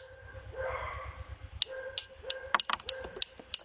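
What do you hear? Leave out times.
A dog whining in short high cries, repeated over and over.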